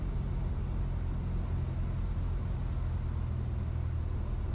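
Single-engine light aircraft's piston engine and propeller running with a steady drone, heard inside the cabin along with rushing air noise.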